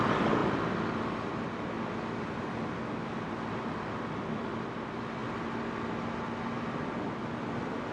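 A vehicle driving along: steady road and engine noise with a faint low hum, a little louder at the start and easing off over the first second or two.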